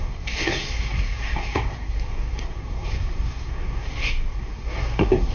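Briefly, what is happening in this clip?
Unfired clay plates and bowls knocking and scraping as they are set down and stacked on a kiln shelf: scattered light clinks and rubs.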